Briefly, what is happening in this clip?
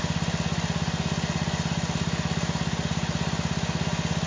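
Riding lawn mower's engine running steadily at idle, an even drone with no change in speed.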